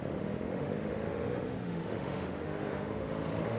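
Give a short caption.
Road traffic pulling away and passing close by: a van, a motorcycle and cars accelerating, their engine notes rising in pitch.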